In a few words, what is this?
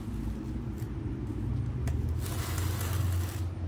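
sand scraping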